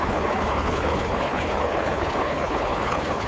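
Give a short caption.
Steady low rumble of idling shuttle buses, easing off slightly.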